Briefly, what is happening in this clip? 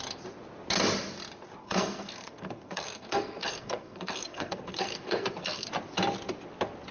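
Hand ratchet clicking in short, irregular strokes on a caliper bracket bolt.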